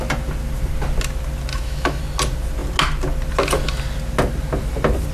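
Irregular light clicks and ticks, about a dozen, from small plastic parts being handled, over a steady low hum.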